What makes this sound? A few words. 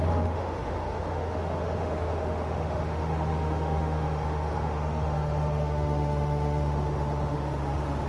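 truck engine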